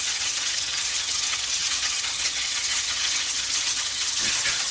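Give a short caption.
Beef burger patty frying in a pan, sizzling with a steady, even hiss.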